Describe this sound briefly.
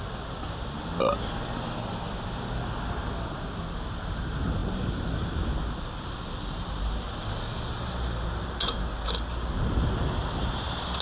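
Street ambience on a shopping street.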